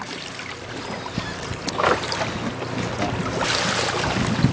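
A hooked small shark splashing and thrashing at the surface against a boat's hull as it is grabbed by hand, the splashing growing louder near the end. Under it runs the steady low hum of the boat's idling engine.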